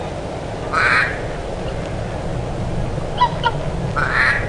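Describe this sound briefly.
Short duck quacks over a steady low rumble of wind on the microphone.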